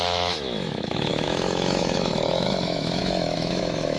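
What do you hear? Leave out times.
Two-stroke chainsaw running at high revs as it cuts into a teak trunk.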